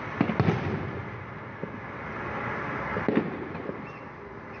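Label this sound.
fireworks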